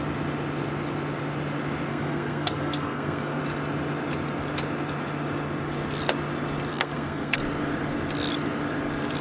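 Socket ratchet wrench tightening camera-mount bolts: scattered clicks, then several short ratcheting strokes in the second half, over the steady hum of a running engine.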